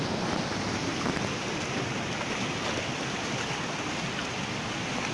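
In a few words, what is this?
waterfall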